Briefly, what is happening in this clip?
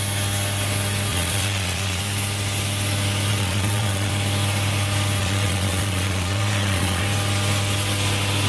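Automatic micro pump assembly machine running: a steady low electric hum with mechanical clatter.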